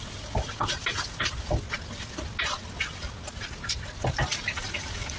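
Wooden spatula scraping and knocking against a wok as a thick tomato-and-onion mixture is stirred: irregular scrapes and taps that die away about four and a half seconds in.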